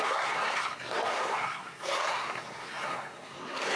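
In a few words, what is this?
waves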